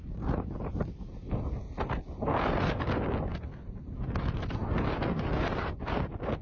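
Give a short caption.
Wind buffeting the microphone of a camera carried on a downhill ski run, mixed with the hiss and scrape of skis on snow.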